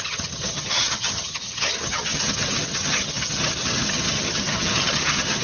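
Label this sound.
balloons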